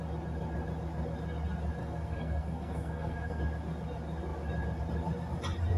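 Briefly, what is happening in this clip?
Batara Kresna railbus running along the track with a steady low engine drone, heard from inside the cabin.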